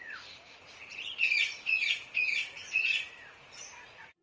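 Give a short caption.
Birds singing outdoors: scattered chirps and a falling whistle.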